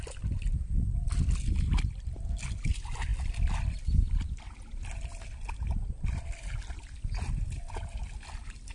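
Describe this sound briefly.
Shallow water splashing and sloshing as a person wades and works his hands through it, in many short irregular splashes.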